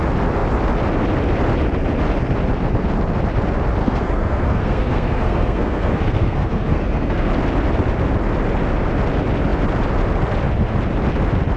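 Wind buffeting the microphone on the deck of a cruise ship at sea: a steady, loud rumble and rush without breaks.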